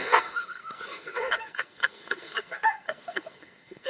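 A puppy whimpering during play: a wavering high whine in the first second, then a string of short high yips.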